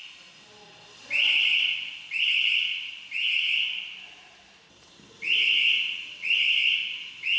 Sound effects > Other mechanisms, engines, machines
Alarm indoors 01
I recorded the smoke alarm inside my high school. High ceiling.
alarm, emergency, siren, smoke-detector, warning